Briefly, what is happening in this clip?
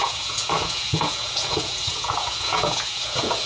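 Chopped onions being scraped with a plastic spatula from a plastic container into hot canola oil in a cast-iron pan.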